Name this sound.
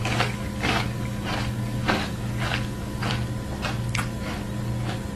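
chewing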